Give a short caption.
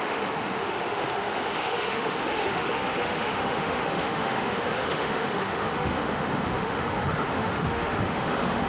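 A heritage train of 3CIG coaches coupled to a Class 31 diesel locomotive running out of the station, a steady noise of the train under way with a few faint ticks.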